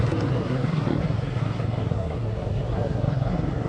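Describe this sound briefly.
Motorcycle engine running steadily under way, with a constant low hum and wind and road noise on the camera.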